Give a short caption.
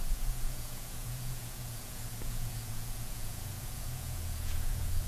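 Steady low room hum.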